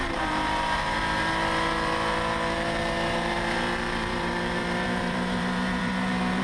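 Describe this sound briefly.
Porsche 911 ST's air-cooled flat-six heard from inside the cockpit, running hard near 7,000 rpm.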